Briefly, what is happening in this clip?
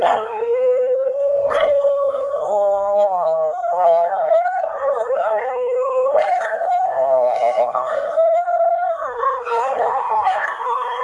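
Several dogs howling together in long, overlapping, wavering howls that rise and fall in pitch, one dog answering the howls of others. A few sharp clicks sound through it.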